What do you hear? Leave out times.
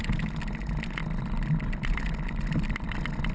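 Dirt bike engine revving hard on a climb, its pitch rising and falling.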